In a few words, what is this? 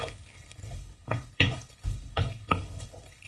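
stirring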